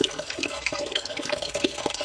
agua grifo
just a water flowing out the faucet
faucet, water, fill